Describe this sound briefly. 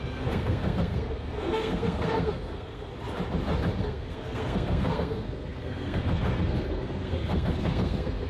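Covered hopper cars of a BNSF grain train rolling past close by: a steady rumble of steel wheels on rail with a rhythmic clickety-clack.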